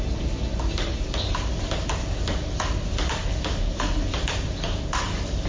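Table tennis rally: the ball knocking off the paddles and bouncing on the table in a steady back-and-forth, about three to four sharp clicks a second.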